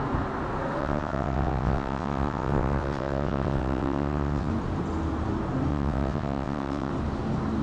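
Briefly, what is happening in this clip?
Steady rumble of wind and road noise while riding a VSETT 11+ electric scooter in traffic.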